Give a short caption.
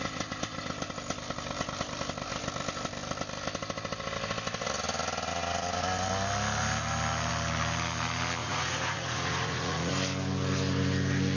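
Paramotor engine and propeller idling with a fast even putter.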